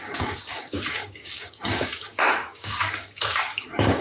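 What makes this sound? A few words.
food mixing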